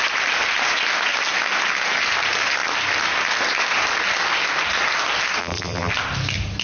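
Audience applauding, a dense, continuous clapping that dies away about five and a half seconds in to a few scattered claps.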